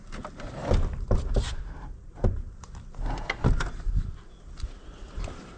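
Old wooden panelled door being pushed and rattled by its handle, knocking and thudding in its frame several times, the loudest knock about half a second in.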